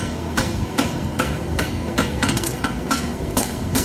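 Hand hammer striking red-hot horseshoe bar stock on an anvil's horn: a steady run of blows, about two to three a second, each with a short metallic ring, as the toe of the shoe is bent.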